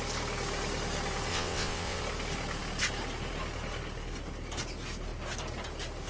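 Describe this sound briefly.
MTZ-52 tractor's four-cylinder diesel engine running steadily under load, with a few knocks and rattles.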